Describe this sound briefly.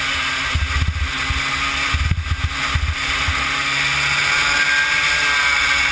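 Kid kart's small single-cylinder engine running hard through a lap, its pitch rising slowly on the straights and falling back into the corners, with a few brief drops in level. A low wind rumble buffets the onboard microphone.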